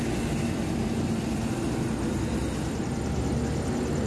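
Suzuki Carry mini truck's 660cc 12-valve K6A three-cylinder engine idling steadily.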